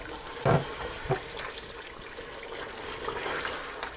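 A spatula stirring mutton korma in an aluminium pot: a sharp knock against the pot under a second in and a lighter one soon after, over the gravy simmering on low heat.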